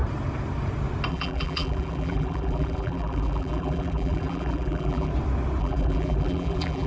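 Steady low rumble of a lit gas stove burner with a pot of stew simmering on it. Four quick light clinks come about a second in, and one more near the end.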